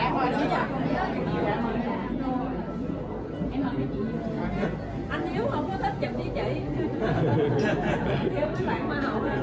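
Several people chattering over one another. Near the end, a voice repeats a greeting of welcome several times.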